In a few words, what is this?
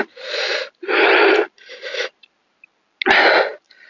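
breathing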